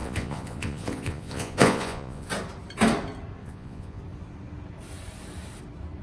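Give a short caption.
Hand pump-up sprayer being pumped and spraying cleaner over a motorcycle steering stem and lower triple clamp in a stainless steel sink, with scattered knocks and clanks of the metal parts against the sink.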